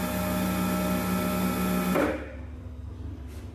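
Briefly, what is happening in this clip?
Rownd desktop CNC lathe running a turning program on a wooden workpiece.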